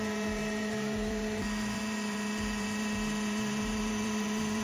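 PTO-driven hydraulic pump and winch drive on an electric truck running steadily: a loud, even whine at one pitch that shifts slightly about a second in.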